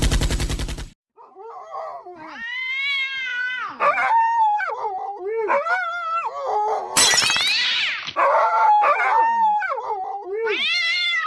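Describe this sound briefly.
Animal yowling and howling.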